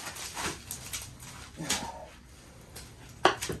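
Cured fibreglass shell crackling and snapping as it is wrenched off a foil-taped mould, with a short grunt of effort about two seconds in and a loud sharp crack near the end.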